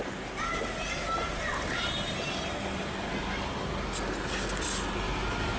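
Outdoor ambience: indistinct distant voices over a steady low background rumble, with a brief high hiss about four seconds in.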